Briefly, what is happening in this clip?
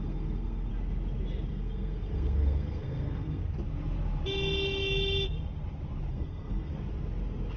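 Busy street traffic.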